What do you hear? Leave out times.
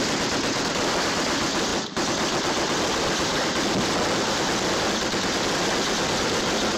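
Several machine guns firing together, loud.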